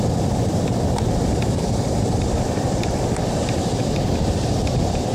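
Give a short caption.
Wind buffeting the microphone.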